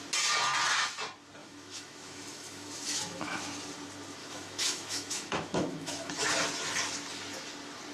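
Wooden spatula scraping and knocking against a stainless steel bowl as suluguni curd is worked and turned in hot whey, with the whey sloshing; the loudest scrape comes about half a second in.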